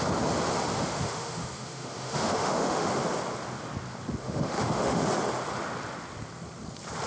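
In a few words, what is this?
waves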